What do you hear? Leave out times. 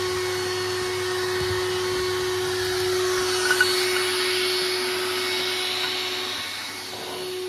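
Vacuum cleaner running steadily with a constant motor whine while soot is cleaned from a masonry bread oven during chimney sweeping.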